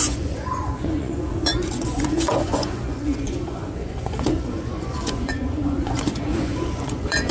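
Ceramic mugs clinking against each other as they are handled, with a few sharp clinks (the loudest about two and a half seconds in) over a steady low hum.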